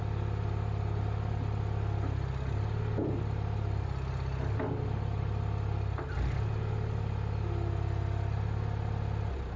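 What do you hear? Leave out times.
Ingersoll garden tractor engine running steadily while the front loader hooks and lifts the bucket.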